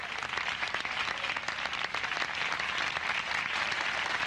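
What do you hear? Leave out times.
A large crowd applauding: a long, steady round of clapping from many hands.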